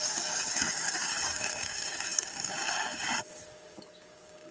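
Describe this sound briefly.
Stick welding arc burning on a steel pipe joint.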